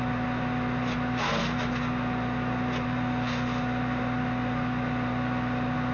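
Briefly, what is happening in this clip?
Predator 62323 wood chipper's single-cylinder gasoline engine running steadily at full throttle, with scattered sharp cracks as branches are chipped.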